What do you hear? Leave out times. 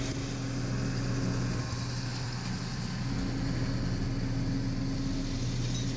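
A pickup truck's engine idling steadily, an even low hum heard from inside the cab.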